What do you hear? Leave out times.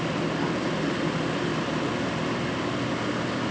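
A steady mechanical hum with a hiss over it.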